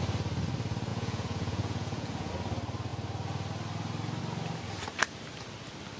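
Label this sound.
engine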